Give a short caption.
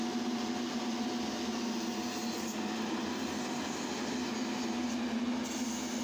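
Kapmix anti-smog gun running: its large fan blowing water mist out of the barrel with a steady droning hum over a broad rushing noise.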